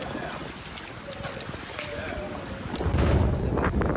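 Water sloshing in an outdoor swimming pool with faint voices. About three seconds in, a loud gust of wind buffets the microphone.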